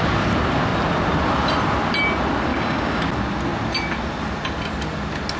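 Steady hiss and hum of a petrol-station air pump as a car tyre is inflated through its hose, with a few light clicks and two short high beeps.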